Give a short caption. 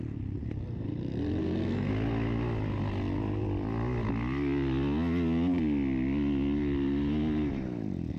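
Motocross bike engine heard up close from on the bike, revving hard and repeatedly rising and falling in pitch as the throttle is opened and shut around the track, with brief drops in revs a few times.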